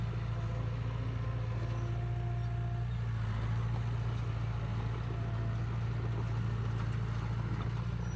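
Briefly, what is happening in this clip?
Small crawler bulldozer's diesel engine running steadily as the machine pushes soil, an even low drone without breaks.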